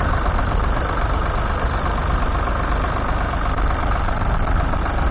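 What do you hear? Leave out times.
Ford Dexta 2000 tractor's diesel engine running steadily under load while pulling a two-furrow mounted plough through the soil.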